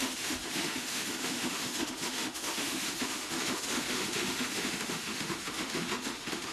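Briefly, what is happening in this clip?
Crushed sheet-metal microwave oven cabinet scraping and crunching over gravel.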